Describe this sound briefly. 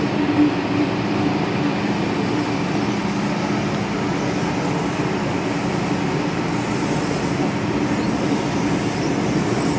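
MTR M-train electric multiple unit running on the rails: a steady rolling rumble with a constant hum underneath.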